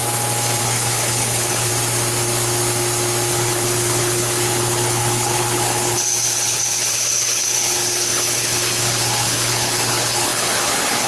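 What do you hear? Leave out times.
Plastic-film factory machinery running steadily: resin-pellet suction conveying and blown-film extrusion lines, a continuous hum with a few held tones.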